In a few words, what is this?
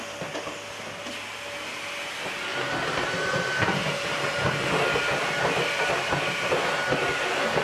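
vacuum cleaner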